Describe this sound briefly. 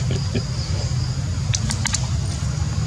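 Outdoor ambience: a steady low rumble under a faint, even, high insect drone.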